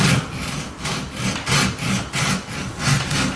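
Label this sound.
pruning saw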